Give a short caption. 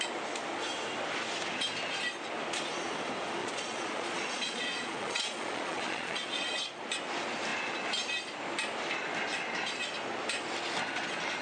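Loud, steady machine noise with frequent metallic clinks and knocks as plywood sheets are handled between the metal platens of a 15-opening plywood hot press.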